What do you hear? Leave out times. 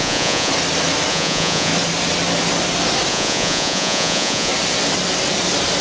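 Spray lance on a hose hissing steadily as it sprays hoof disinfectant over the stall floor and the cows' feet, with a steady low hum underneath.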